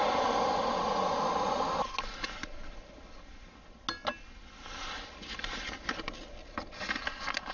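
A gas camp-stove burner hisses steadily under a kettle and stops about one and a half seconds in. Then come a few clicks, two ringing clinks of a plastic pour-over coffee dripper being set on a stainless steel mug, and the crackly rustle of a paper coffee filter being fitted into the dripper.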